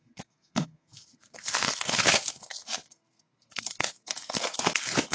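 Plastic foil wrapper of a hockey trading-card pack crinkling and tearing open, with a few small clicks first, then two spells of crackling about a second and a half each.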